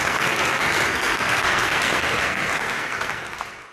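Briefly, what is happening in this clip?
Audience applauding.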